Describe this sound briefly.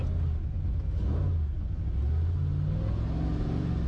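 Competition 4x4 truck's engine heard from inside the cab, revving up and down as the truck works over rough, holed ground.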